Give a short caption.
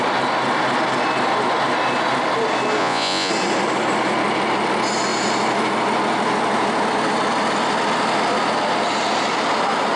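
Radio-controlled scale semi trucks running, with their sound modules playing a steady diesel-engine rumble over the chatter of a busy hall.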